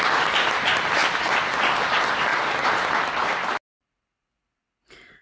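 Audience applauding, a dense patter of many hands clapping, which cuts off suddenly about four seconds in.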